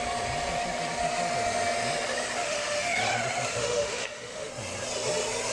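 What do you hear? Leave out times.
Small electric motors and gearboxes of radio-controlled model construction machines whining.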